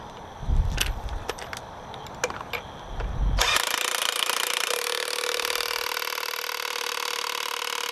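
Cordless impact wrench starting nearly three and a half seconds in and running steadily with a fast hammering rattle as it runs down the top nut of a front strut assembly. A few clicks and knocks of handling come before it.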